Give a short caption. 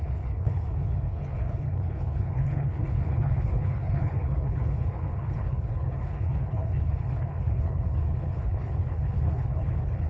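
Dubai Metro train running along an elevated track, heard from inside the carriage: a steady low rumble of wheels and running gear that does not change.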